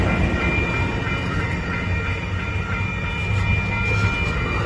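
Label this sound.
passenger train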